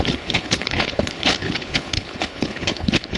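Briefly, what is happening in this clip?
Footsteps crunching on railway track ballast at a steady walking pace, loose stones clicking and grinding underfoot in a rapid, irregular stream.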